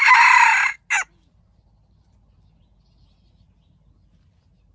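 Junglefowl rooster crowing: the end of a short crow, a drawn-out note that breaks off about a second in, followed by a brief clipped final note.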